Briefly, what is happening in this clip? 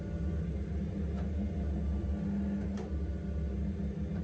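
Coal Iron Works 12-ton hydraulic forging press running: its electric motor and hydraulic pump give a steady loud hum while the flat dies squeeze a red-hot 15 mm round bar. The hum's higher note swells and fades several times, with a few faint clicks.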